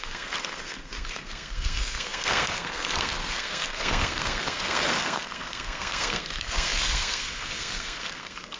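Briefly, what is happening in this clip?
Tent footprint's fabric rustling and crinkling as it is unfolded, shaken out and spread on the ground, with a few low thumps of handling.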